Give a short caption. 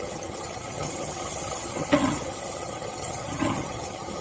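Kitchenware knocking and clinking.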